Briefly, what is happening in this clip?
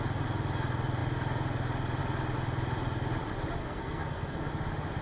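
Motor scooter engine running while riding along a street, a steady low hum that shifts a little with the throttle, with road and wind noise.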